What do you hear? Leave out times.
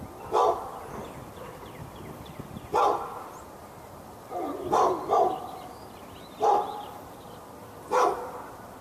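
A dog barking over and over at the dog next door.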